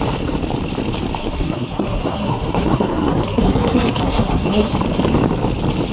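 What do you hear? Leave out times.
Mountain bike descending a rough dirt trail: the tyres and frame rumble and rattle over the ground without a break.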